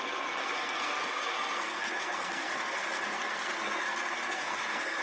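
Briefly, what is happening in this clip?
1979 Evinrude 55 hp two-cylinder two-stroke outboard running steadily while it warms up. It is running cold: the head temperature never goes above 110 degrees.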